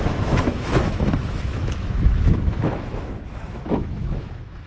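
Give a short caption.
Wind buffeting the microphone over water rushing and splashing past the hulls of a sailing catamaran, with uneven slaps of spray and waves.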